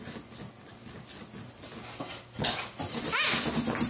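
A quiet stretch with faint small taps and rustles, then, just past three seconds in, a child's voice giving a short, high, wavering vocal sound.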